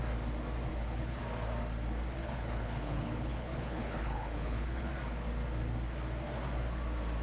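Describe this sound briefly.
Ursus 914 tractor's diesel engine running steadily under heavy load while pulling a disc harrow through fallow ground, heard from inside the cab.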